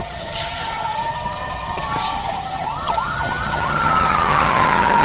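Several emergency sirens wailing at once, their pitches overlapping as they rise and fall. Loudness builds, and one siren's tone slowly falls near the end.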